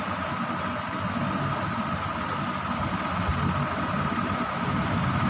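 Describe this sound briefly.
Steady mechanical hum with a constant high whine and a low drone underneath, unchanging throughout, as of a running motor or machine.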